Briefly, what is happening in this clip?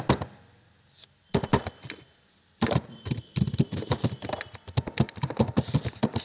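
Computer keyboard being typed on.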